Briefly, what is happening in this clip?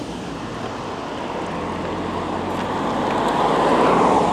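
Street traffic: motor vehicles passing on a city road, each swelling up and fading as it goes by.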